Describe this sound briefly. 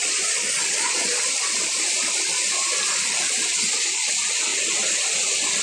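Small waterfall pouring over rocks: a loud, steady rush of falling water.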